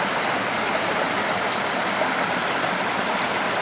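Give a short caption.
Water of a canyon stream running, a steady, even sound with no breaks.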